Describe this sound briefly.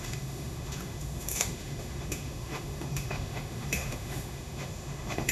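Metal fork clinking and scraping on a plate as forkfuls of salad are picked up, with crunchy chewing of lettuce in between. The clinks come irregularly.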